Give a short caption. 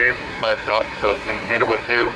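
Airbus A319 jet on landing approach.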